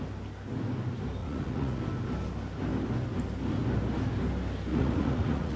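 Boys' Brigade band drums heard as a muffled low rumble, swelling louder in steps about every two seconds.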